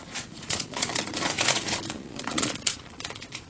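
Thin clear plastic packaging bag crinkling and crackling as it is handled and pulled open, a rapid, irregular run of small clicks and crackles.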